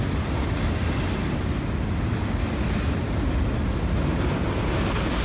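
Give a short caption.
Canadian Pacific double-stack container freight train rolling past, with a steady rumble of wheels on rails.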